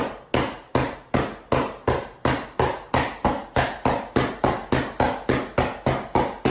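Steady, rapid pounding: about twenty sharp thumps, close to three a second, each dying away quickly before the next.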